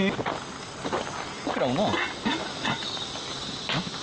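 Insects chirping in a steady high tone, with a few light clicks and knocks as a metal cooking pot is handled and set down.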